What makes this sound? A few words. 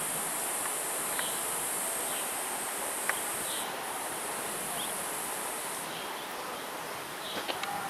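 insect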